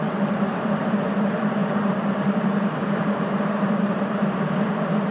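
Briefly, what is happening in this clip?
Sapporo Municipal Subway Tozai Line 8000 series rubber-tyred train running through the tunnel between stations, heard from inside the car: steady running noise with a low hum.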